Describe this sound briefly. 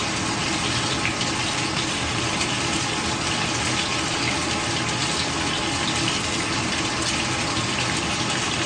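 Steady loud rushing hum of water heating on a stovetop burner.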